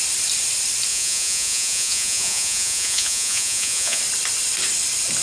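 Steady hiss of compressed air leaking at the air-hose fitting that pressurises the cylinder through the spark plug hole, holding the valves shut while the valve stem seals are changed. A few light metallic clicks and taps come in the second half as the valve spring compressor is seated on the spring.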